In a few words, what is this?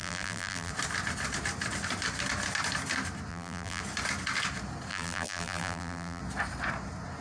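paper handling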